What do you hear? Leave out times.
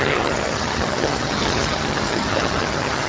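Steady rushing of a nearby mountain stream, with a few soft thumps of footsteps on a dirt path.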